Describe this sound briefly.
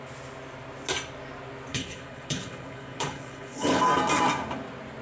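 Stainless steel bowl and kitchen utensils handled on a counter: a few separate sharp metal clinks and knocks.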